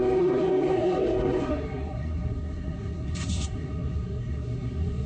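Diesel locomotive air horn sounding a steady chord, which cuts off a little over a second in. Under it and after it runs the low rumble of the passing CN diesel locomotives' engines, with a brief high hiss about three seconds in.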